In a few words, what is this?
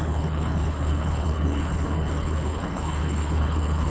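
engine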